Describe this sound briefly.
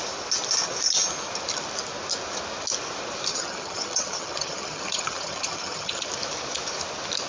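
Close-up mouth sounds of someone eating crispy fried fish.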